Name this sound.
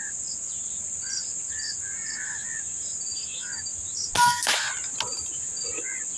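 air rifle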